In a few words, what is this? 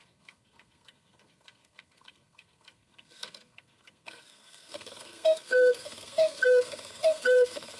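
cuckoo clock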